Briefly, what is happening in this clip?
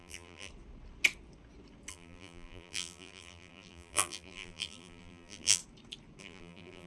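Close-up eating sounds of amala with okra soup and roasted chicken eaten by hand.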